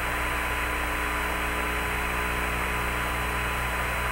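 Steady electrical hum and faint hiss on the Apollo 16 air-to-ground radio audio, with a few fixed steady tones under it.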